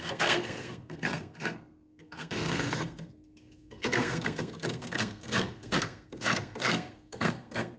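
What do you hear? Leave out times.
Metal spoon scraping frost off a freezer's inner wall in quick, repeated rasping strokes. The strokes come in runs broken by short pauses, over a steady low hum.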